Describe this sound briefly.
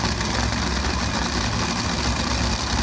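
Two Top Fuel dragster engines, supercharged V8s burning nitromethane, idling steadily with a heavy low rumble.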